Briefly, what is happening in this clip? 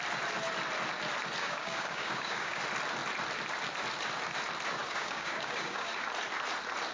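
Small crowd applauding steadily and without a break: a minute of applause, the lucha libre tradition for honouring someone who has died.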